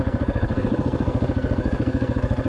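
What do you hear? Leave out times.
Single-cylinder four-stroke engine of a 2023 Yamaha XT250 dirt bike running at low revs.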